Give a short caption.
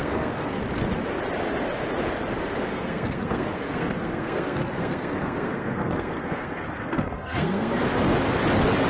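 Strong wind rushing over the onboard camera's microphone on a Passer-X RC electric glider in flight.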